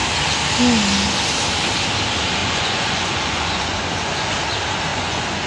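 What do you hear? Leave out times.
Steady, even hiss of outdoor background noise.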